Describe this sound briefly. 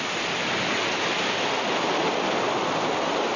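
Ocean surf.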